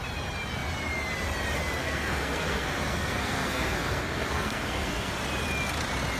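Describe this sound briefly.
Road traffic heard from inside a car at an intersection: a steady low rumble of engines and tyres.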